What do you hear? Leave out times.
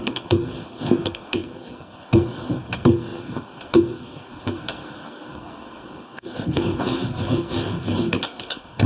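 Hand tools working a linocut block.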